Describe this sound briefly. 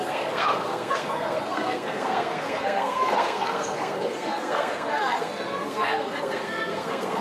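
School classroom ambience: many students chattering at once, a steady babble of overlapping voices with no single clear conversation.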